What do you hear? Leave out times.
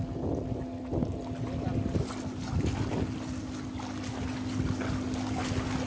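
A motorboat engine drones steadily on the water.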